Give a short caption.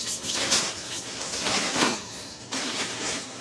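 Hands rubbing lotion into the skin of an arm: irregular swishing rubs.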